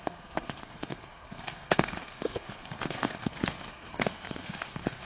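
Hoofbeats of several horses galloping over dirt, a quick irregular patter of thuds that grows louder and denser about one and a half seconds in as the herd draws near.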